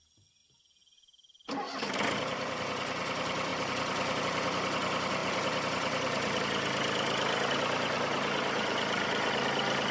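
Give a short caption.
A motor running steadily with an engine-like sound.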